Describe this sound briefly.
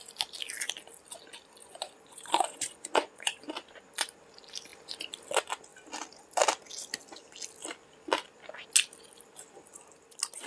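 Close-miked chewing of chicken leg and curried rice eaten by hand.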